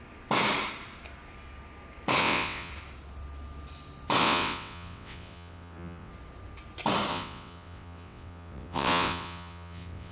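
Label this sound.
paper machine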